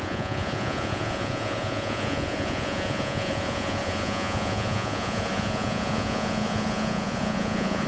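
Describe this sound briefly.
New Holland TT75A tractor's diesel engine running.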